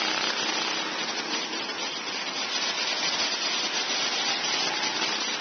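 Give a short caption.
Go-kart engines running on the track, a steady dense drone that stays at the same level throughout.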